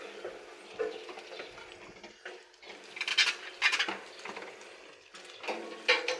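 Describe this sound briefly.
Sheep eating from a black rubber feed tub: irregular crunching and rustling of feed, with scattered knocks and scrapes against the tub.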